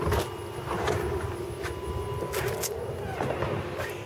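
Steady background hum with a few short clicks and knocks as a front door is opened and stepped through.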